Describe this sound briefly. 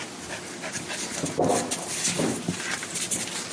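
English setter climbing a chain-link fence: faint scattered clinks and rattles of the wire.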